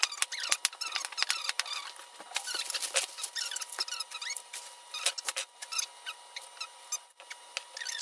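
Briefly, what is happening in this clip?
Knife chopping vegetables on a cutting board: irregular sharp chops, some in quick runs, with squeaky crunching as the knife goes through fresh onion, pak choy, pepper and carrot.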